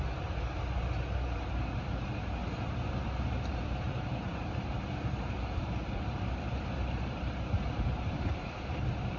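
Diesel railcar of the KiHa 37100 type idling at a standstill: a steady, low engine rumble.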